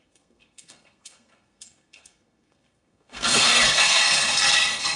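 Dishes clinking lightly in a dishwasher's lower rack as a dog noses among them. About three seconds in comes a loud crash and clatter of plates, bowls and cutlery lasting a couple of seconds, as the rack's load tumbles.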